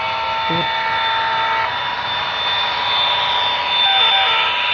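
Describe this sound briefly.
Model freight train passing close by: the model diesel locomotives' electric motors give a steady whine, and the wheels and cars rumble along the track.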